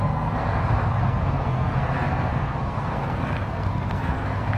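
Kawasaki ER-6n's parallel-twin engine running at steady low revs while riding in traffic, heard over wind and tyre noise on a wet road.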